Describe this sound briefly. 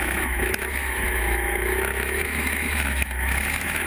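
Two small Honda 50cc single-cylinder four-stroke dirt bike engines, an XR50R and a CRF50, running on a trail ride, their pitch rising and falling with the throttle. A heavy wind rumble on the camera's microphone runs underneath.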